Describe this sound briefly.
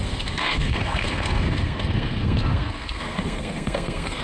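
Wind buffeting an action camera's microphone while a Canyon Torque mountain bike rolls fast down a dirt downhill trail, with tyre rumble and occasional clatters from the bike over bumps.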